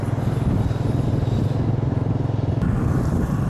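Vehicle engine running steadily as it travels along a road, with road and wind noise over it.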